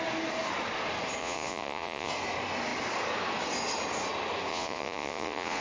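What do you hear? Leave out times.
A train passing over a level crossing.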